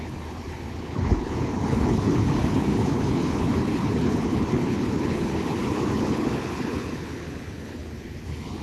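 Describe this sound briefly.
Sea surf: waves breaking and washing up the beach in a continuous wash that swells and eases in surges.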